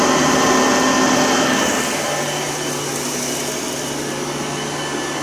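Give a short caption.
Oreck upright vacuum cleaner running steadily with its brush roll agitating, pushed over carpet and onto a hard floor to pick up scattered debris.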